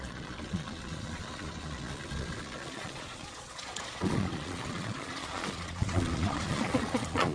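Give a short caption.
A stream of water trickling into a metal tub pool.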